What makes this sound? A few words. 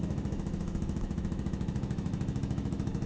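motorcycle engine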